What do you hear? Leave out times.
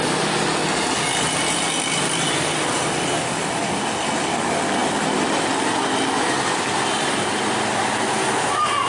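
Dense, slow-moving road traffic.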